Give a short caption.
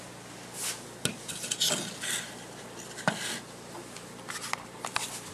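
Hands handling small parts: scattered clicks, taps and short scraping noises.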